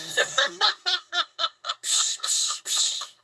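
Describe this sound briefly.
Hearty laughter in quick repeated bursts.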